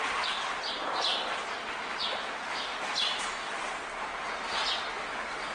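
Small birds chirping: short, high, downward-sliding chirps about once or twice a second, over a steady hiss.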